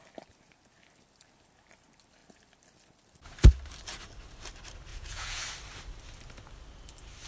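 A sawn log round is set down on the earth floor with one heavy thump about three and a half seconds in, followed by a few seconds of rustling as it is shifted into place. Before that there are only a few faint crackles from a small wood fire.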